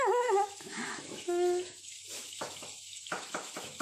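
A brief wavering voice at the start, then a knife chopping on a cutting board in quick, even strokes, about four a second.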